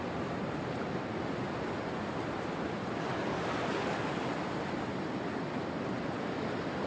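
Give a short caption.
Sea surf washing onto a rocky beach.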